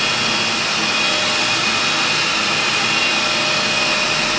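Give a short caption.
Cordless electric dog clipper running steadily as it shaves through a poodle's long matted coat, a constant high hum over an airy hiss.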